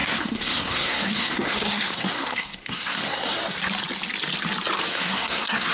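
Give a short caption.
Hand squishing and turning masala-coated murrel fish pieces with cornflour in a steel pot.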